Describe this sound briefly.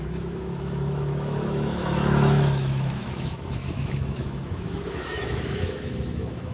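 A motor vehicle passing by.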